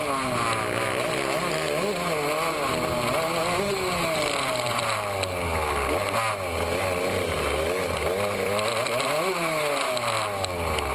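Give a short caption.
Yamaha YZ125 two-stroke dirt bike engine, heard from on the bike, revving up and dropping back over and over as the rider works the throttle along the trail.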